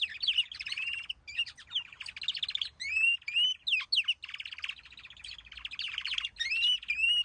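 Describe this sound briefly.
Caged domestic canaries singing.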